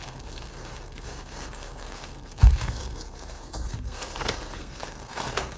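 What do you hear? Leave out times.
Plastic film wrap crinkling and rustling as gloved hands peel it off a banana flower.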